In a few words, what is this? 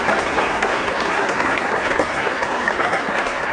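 applause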